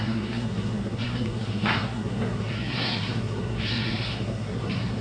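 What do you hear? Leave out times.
Steady low electrical hum with scattered short rustles and soft knocks of someone moving about.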